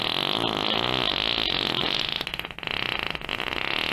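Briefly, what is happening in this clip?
A long, continuous fart.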